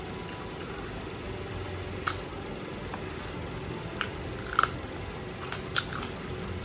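Eating sounds up close: a few short sharp clicks and crunches as a fresh green chilli is bitten and chewed, over a steady low hum.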